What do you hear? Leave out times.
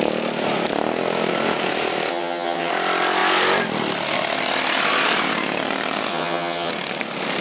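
Racing riding lawn mowers' small engines running hard at high revs, their pitch rising and falling again and again as several mowers pass.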